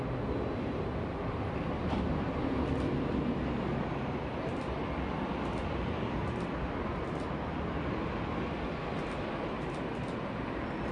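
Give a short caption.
Jet airliner engines running: a loud, steady noise with no clear rise or fall.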